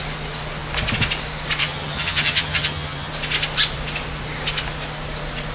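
Black-cowled oriole calling: short, high, scratchy notes in quick little clusters, repeated several times, faint.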